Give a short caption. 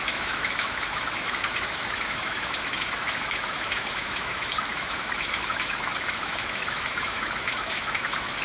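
Steady rain falling, with scattered individual drops heard as sharp ticks.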